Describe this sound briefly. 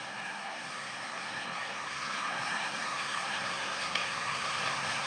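Case IH Puma 240 CVX tractor running under load as it pulls a Kuhn seven-furrow reversible plough, its engine growing steadily louder as it draws near.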